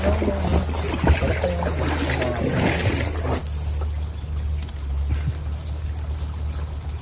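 River water rushing past rocks, with a steady low rumble underneath; the sound drops suddenly quieter about three and a half seconds in.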